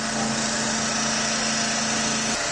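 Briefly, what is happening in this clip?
Metal lathe running steadily, boring out an aluminium motorcycle engine crankcase with a boring bar; the motor and gearing give a constant hum with several steady tones.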